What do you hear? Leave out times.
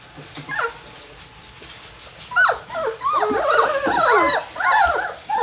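Three-week-old Doberman puppies whining and whimpering, several high, rising-and-falling cries overlapping.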